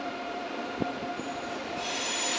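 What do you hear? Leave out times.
Train wheels squealing on the rails.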